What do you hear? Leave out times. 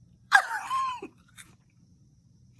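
A person chewing a bite of cicada on a piece of potato, with faint crunchy clicks.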